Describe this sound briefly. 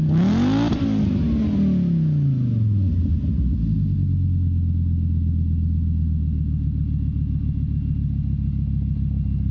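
Fiat Coupé 2.0 20V's naturally aspirated inline five-cylinder engine, heard at a straight-through exhaust with a large single tailpipe, revved up and down several times with sharp cracks near the tops of three of the revs.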